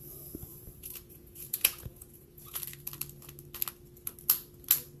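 Clear plastic coin-album pocket pages crinkling and crackling as they are handled and turned, in a run of sharp irregular crackles, the loudest near the end.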